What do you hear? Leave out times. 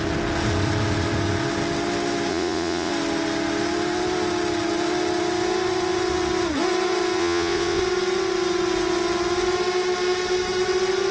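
Motors and propellers of a Porket Racer 240 quadcopter, with RCX brushless motors, whining steadily as heard from its onboard camera.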